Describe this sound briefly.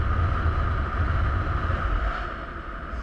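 Wind rushing over the microphone of a paraglider pilot's camera during a winch-tow climb.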